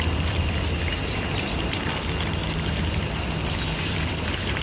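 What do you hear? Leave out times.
Domestic ducks quacking.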